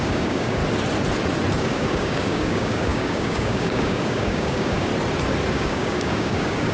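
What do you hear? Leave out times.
Steady rushing of a river, an even wash of noise with no breaks.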